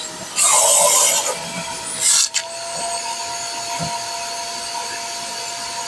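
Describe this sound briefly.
VacMaster 5-gallon, 3-peak-horsepower wet/dry shop vacuum running with a steady whine while sucking up water.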